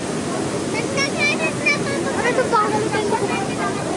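Steady rush of a shallow mountain stream cascading over rocks, with scattered shouts and voices of people bathing in it.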